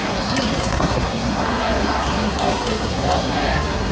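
A football being kicked and bouncing on a hard court surface: a few sharp thuds, the loudest about a second in. Faint calls from players are heard under it.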